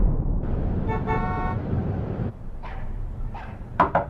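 City street ambience: traffic rumble with a single car horn toot about a second in, lasting under a second. The traffic noise falls away about two and a half seconds in.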